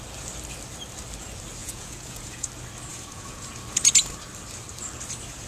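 Small finches (American goldfinches and pine siskins) at a thistle feeder, giving faint, high, short calls. About three and a half seconds in comes a quick cluster of sharp high clicks, the loudest sound.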